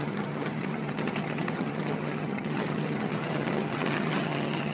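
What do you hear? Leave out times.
Mascletà finale: a dense, continuous barrage of firecracker and aerial bangs merging into one loud rattle.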